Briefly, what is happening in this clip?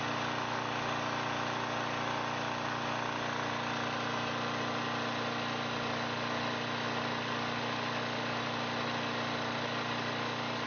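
Coleman Powermate 1500 portable generator's small engine running steadily under a run test.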